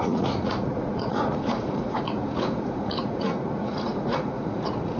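A person slurping and chewing ramen noodles close to the microphone: one louder slurp near the start, then irregular wet mouth clicks and smacks as the noodles are chewed.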